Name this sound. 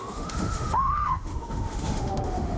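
siren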